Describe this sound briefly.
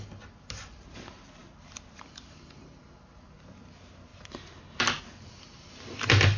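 Handling noise of phone-repair tools: scattered sharp knocks and clicks with some scraping between, as a metal opening tool and a plastic pick are worked into the seam of a smartphone's screen.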